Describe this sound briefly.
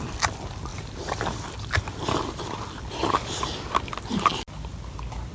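Livestock guardian dog puppies gnawing on bones.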